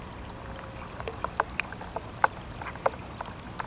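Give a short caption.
Light rain.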